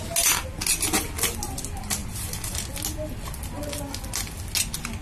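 Utility knife cutting through packing tape on a cardboard tube, and the tape being torn and peeled off: a run of short, irregular scrapes and rips, the loudest about half a second in.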